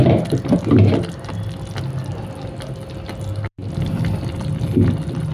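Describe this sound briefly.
Freshly ground wet masala paste being poured into the pot of vegetables, with liquid dripping and a few light knocks of utensils.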